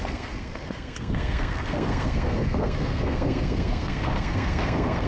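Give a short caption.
Mountain bike rolling down a dirt trail: tyres on dirt and the bike rattling, with wind rushing over the microphone.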